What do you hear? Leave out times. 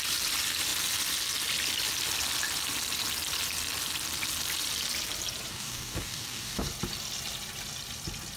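Breaded redfish fillets deep-frying in hot oil in a cast iron skillet.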